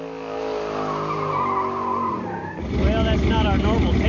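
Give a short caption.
Shelby GT350SR's 350-horsepower V8 revving up and down while its rear tyres squeal through a smoky burnout slide.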